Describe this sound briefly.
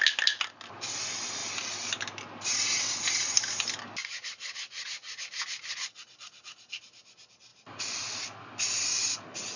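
A plastic spreader scrapes filler putty across a rusted steel plate in a quiet, steady rubbing.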